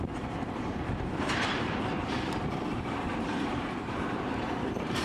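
Freight train rolling past: a steady, heavy rumble with wheels clattering over the rails.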